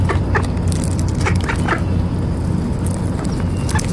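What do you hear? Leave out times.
Mallards feeding close up: a steady patter of sharp clicks as their bills snap up popcorn from the grass, with quacking and runs of short high notes now and then.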